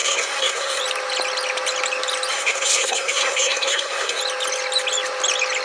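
Plastic squeaks and scratches of keyboard switches being worked into and out of the Aula F99's switch plate, with a couple of sharp clicks about three seconds in, over a steady faint hum.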